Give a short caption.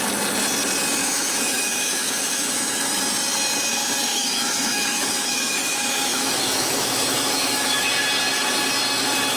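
Bandsaw with a wide blade ripping through a birch log, running steadily under load as the corners are sawn off the log.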